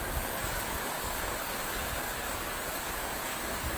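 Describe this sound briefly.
Heavy rain pouring onto a street, a steady rushing hiss, with irregular low rumbles now and then.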